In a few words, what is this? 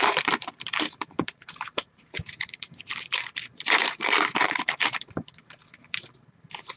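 card pack wrapper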